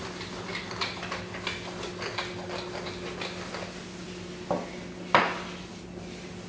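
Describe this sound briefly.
Pepper mill grinding over a roast in a run of small, irregular clicks.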